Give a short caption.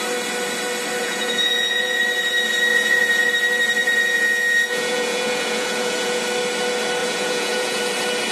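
CK6150 CNC lathe running, its spindle turning a metal workpiece while a boring bar cuts the inner bore.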